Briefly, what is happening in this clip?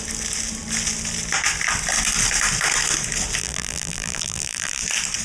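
Packing material being handled and unwrapped by hand.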